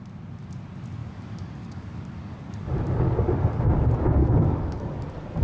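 A steady hiss with faint scattered ticks, then a heavy low rumble swells in suddenly about two and a half seconds in, loudest a second or two later, and fades with a last swell near the end.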